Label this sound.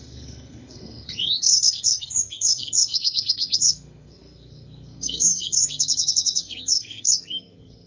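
canary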